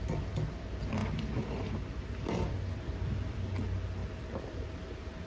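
A switching power-supply circuit board with a metal heatsink bracket handled and turned over on a wooden bench: a few light clicks and knocks, the loudest about two and a half seconds in, over a steady low hum.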